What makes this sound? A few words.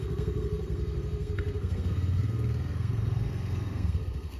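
scooter engine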